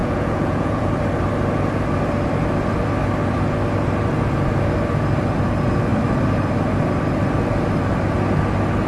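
Beechcraft Baron G58's twin six-cylinder piston engines and propellers running at low power while taxiing: a steady drone with a deep hum and a few steady overtones.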